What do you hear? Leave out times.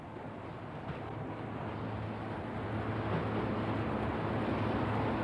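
British Rail 'Peak' class diesel locomotive approaching along a station platform with its train, its engine running with a steady low hum that grows steadily louder as it draws near.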